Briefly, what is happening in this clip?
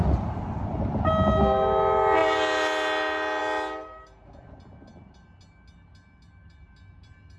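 Diesel freight locomotive's multi-chime air horn sounding the grade-crossing signal as the train approaches a crossing: two long blasts, a short one.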